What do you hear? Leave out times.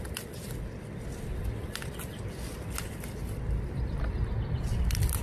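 Leafy vegetable stems being picked by hand.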